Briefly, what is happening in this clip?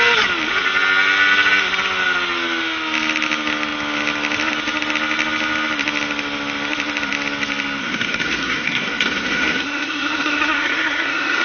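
Kawasaki ZXR400 racing motorcycle's four-cylinder engine at race pace, held high in the revs.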